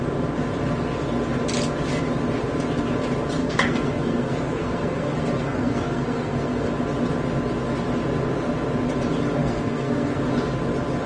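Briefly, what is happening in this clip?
Steady machine hum made of several even tones.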